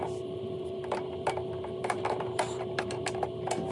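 Light, irregular clicks and taps of hard plastic parts of a HISS tank toy being handled and fitted, about ten in all.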